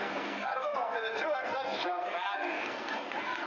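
A voice talking, the words not made out.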